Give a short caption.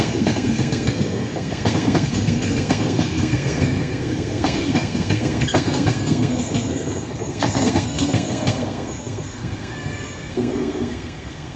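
Indian Railways express train passing at speed, coach wheels clattering steadily over the rail joints.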